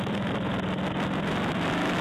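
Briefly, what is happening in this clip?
A motorcycle engine runs under way beneath heavy wind noise on the microphone. Its note holds steady.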